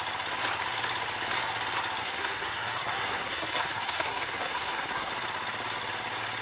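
Royal Enfield Himalayan's single-cylinder engine running steadily at low revs, as at idle.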